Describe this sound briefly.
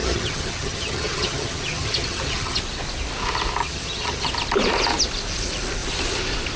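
Water splashing at the surface in front of a barbel caller rod.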